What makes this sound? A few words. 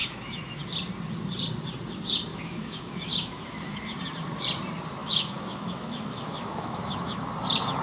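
songbird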